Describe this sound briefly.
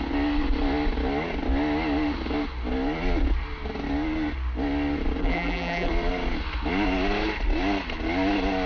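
Dirt bike engine revving up and down repeatedly as the bike rides a twisting trail.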